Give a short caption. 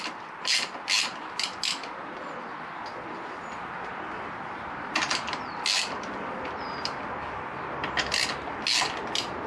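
Hand socket ratchet clicking in short runs as the camshaft bearing cover bolts on a Honda VFR800 VTEC engine are backed off a little at a time, easing the valve spring pressure on the cam evenly.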